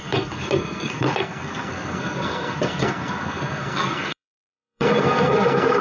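A glass pot lid clinking and knocking as it is handled and set onto a metal frying pan of simmering fish curry, about seven sharp clicks in the first three seconds over a steady hiss. The sound drops out completely for about half a second just past four seconds in, then the steady hiss returns, louder.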